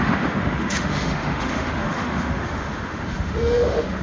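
A dove cooing near the end: short, low, level hoots over a steady low outdoor rumble.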